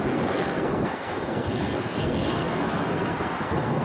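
Twin-engine jet airliner's engines running at high power as it rolls away down the runway, a loud steady noise, with wind buffeting the microphone.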